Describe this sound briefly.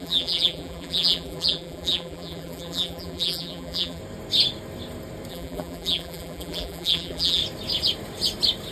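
A flock of sparrows chirping constantly.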